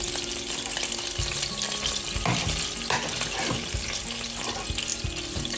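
Mackerel pieces and fish roe sizzling and crackling in hot oil in a frying pan. Two sharp clicks, about two and a half and three seconds in, from the metal spoon knocking against the pan.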